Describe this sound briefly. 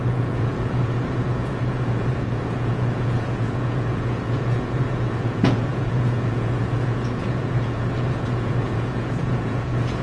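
Room tone.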